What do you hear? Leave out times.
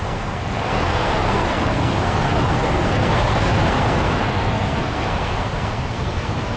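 Ocean waves washing in and drawing back in slow swells.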